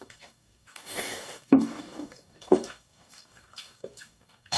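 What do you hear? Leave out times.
Close-up slurping and chewing of jjajang sauce noodles in several short, wet pulls.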